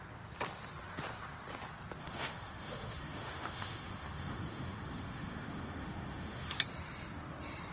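Footsteps and rustling on dry, leaf-littered ground as a person walks up and crouches beside a carcass, with a few sharp clicks and knocks, the sharpest about six and a half seconds in. A steady low background noise runs under it.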